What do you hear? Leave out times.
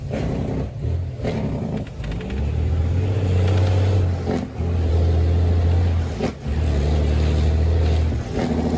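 Semi truck's diesel engine heard from inside the cab while driving.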